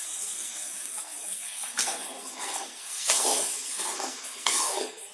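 Prawns and chopped tomatoes sizzling in oil in a metal kadai, a steady hiss, with three louder swishing strokes as the mix is stirred, about two, three and a half and five seconds in.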